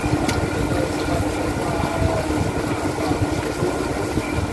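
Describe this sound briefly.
Purse seine fishing boat's engine running steadily at low revs.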